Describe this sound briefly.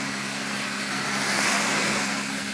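Small Mediterranean waves lapping and breaking on a sandy shore.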